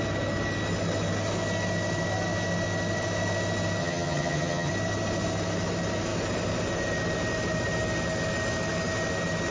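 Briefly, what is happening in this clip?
Helicopter engine and rotor heard from inside the cabin as it comes in and sets down.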